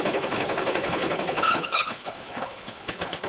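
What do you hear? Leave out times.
Rapid light taps on the sheet-steel fender of a Citroën C3 during paintless dent repair, the panel being worked smooth.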